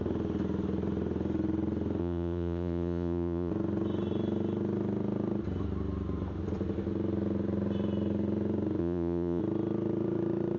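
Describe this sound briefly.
Bajaj Pulsar NS200's single-cylinder engine running through a loud aftermarket SC Project-style exhaust while being ridden. Its pitch steps up and down with throttle and gear changes.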